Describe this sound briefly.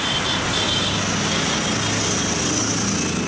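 Steady outdoor background noise like distant road traffic, with short high-pitched tones now and then.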